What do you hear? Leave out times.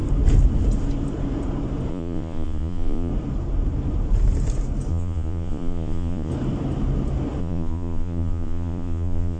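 Car cruising at a steady speed, heard from inside the cabin: an even low rumble of road and engine noise with a faint steady drone.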